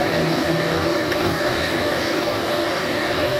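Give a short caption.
Proweld MIG 250 inverter welder powered up and idling: its cooling fan runs with a steady whir and a low steady hum.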